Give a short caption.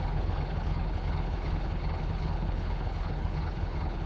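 Inboard engine of a classic wooden motor cruiser running steadily, heard from inside the wooden wheelhouse.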